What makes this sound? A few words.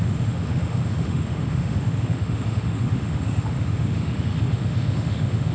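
birds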